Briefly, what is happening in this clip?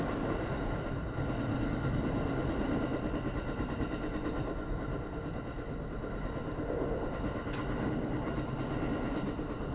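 Aoimori Railway electric train running at speed through a tunnel, heard from inside the train: steady running noise of wheels on rail, with a few sharp clicks.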